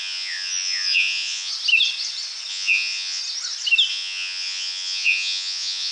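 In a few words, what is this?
birds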